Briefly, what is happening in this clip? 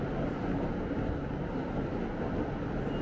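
R160 subway car running through a tunnel between stations, heard from inside the car: a steady rumble with wheel-on-rail noise, even throughout.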